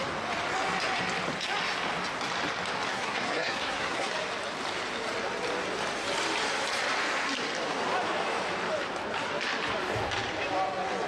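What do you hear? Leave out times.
Ice hockey game sounds at rink level: skates scraping the ice, sticks and puck clicking, and players and the bench calling out without clear words.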